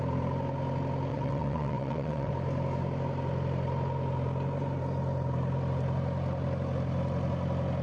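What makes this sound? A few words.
backhoe loader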